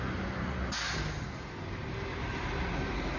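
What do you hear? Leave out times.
Street traffic: engines of passing cars and trucks rising and fading.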